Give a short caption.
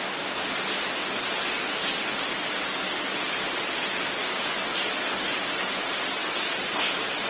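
Steady rain: an even hiss with scattered single drops ticking through it.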